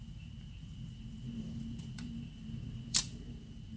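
Small scissors cutting a paper flower sticker: a couple of faint snips about two seconds in and one sharper click just after three seconds, over a low steady hum.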